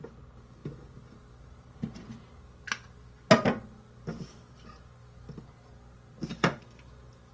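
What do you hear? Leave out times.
Scattered light clicks and taps of a plastic toy measuring spoon against small plastic bowls as thyme is measured into it.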